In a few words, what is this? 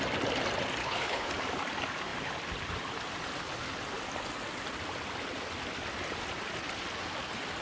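stream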